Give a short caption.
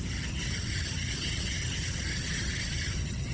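Ryobi Ultrapower 1000 spinning reel being cranked on a lure retrieve.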